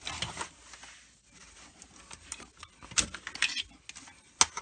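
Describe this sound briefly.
Cables and plugs being handled: irregular light clicks, clinks and rustling, with a few louder knocks.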